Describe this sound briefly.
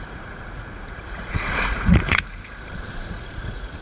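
Shallow surf sloshing close to the microphone.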